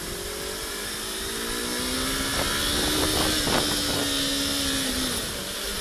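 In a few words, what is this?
motorcycle engine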